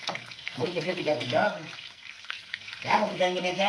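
A man's voice singing wordlessly to himself in long, bending notes. It pauses midway and comes back louder near the end. Underneath is a steady faint sizzle of frying food.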